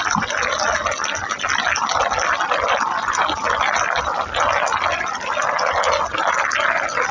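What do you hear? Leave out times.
Catfish stew simmering in a wok, the broth bubbling with a steady crackle of small pops.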